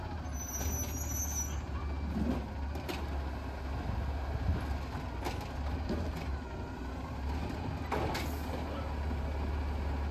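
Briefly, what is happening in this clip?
Garbage trucks' diesel engines running steadily.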